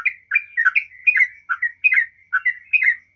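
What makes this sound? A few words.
bulbul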